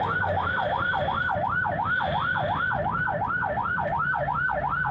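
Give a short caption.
Ambulance siren in a fast yelp.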